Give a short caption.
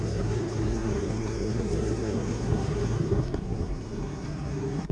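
Yamaha 150 outboard motor running at speed: a steady engine hum under rushing water and wind noise on the microphone.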